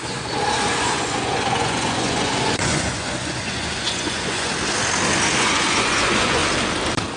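Road traffic noise, a steady roar of vehicles, with one sharp knock about two and a half seconds in.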